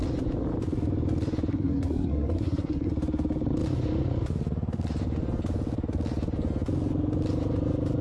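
Dirt bike engine running at a steady speed on a dirt track, with small clicks and clatter from stones and dirt. The engine note drops a little about halfway through and rises again near the end.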